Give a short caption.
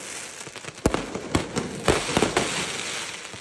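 Fireworks being fired across a street.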